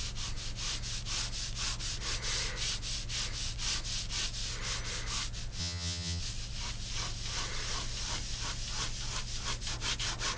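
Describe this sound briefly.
Ballpoint pen scratching across drawing paper in rapid, repeated short strokes, faint, over a steady low hum.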